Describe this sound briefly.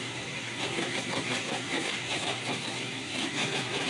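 A small dog nosing and scratching at a low stand on carpet.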